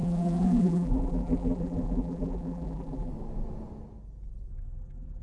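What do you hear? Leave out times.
BMW M2 G87's twin-turbo straight-six under acceleration.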